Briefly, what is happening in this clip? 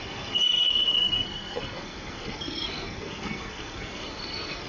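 Steady running noise of factory packing-line machinery, with intermittent high-pitched squeals.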